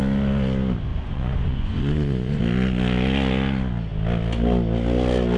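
Side-by-side UTV engine revving hard in about three rising and falling surges as it climbs the hill and launches off a dirt jump. The engine sound drops away about five seconds in as the machine leaves the ground.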